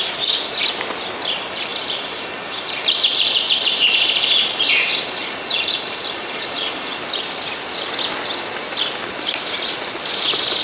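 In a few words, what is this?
wildlife chorus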